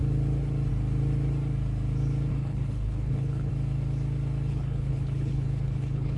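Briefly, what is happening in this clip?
Cold start of a 2005 BMW E46 M3 Competition's S54 inline-six through a Supersprint exhaust.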